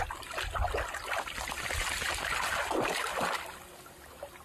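A dog wading in shallow creek water, sloshing and splashing irregularly; the splashing dies away about three and a half seconds in.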